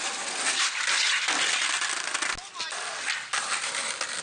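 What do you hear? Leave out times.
Skateboard wheels rolling on concrete, broken by repeated sharp clacks of the board popping and landing.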